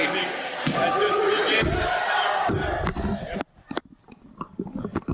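A group of young players' voices shouting together, which stops abruptly about three and a half seconds in. Scattered sharp knocks and taps follow.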